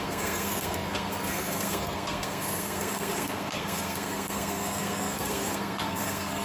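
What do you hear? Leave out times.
Small milling machine's spindle running with a steady hum as it drills into a block of aluminium.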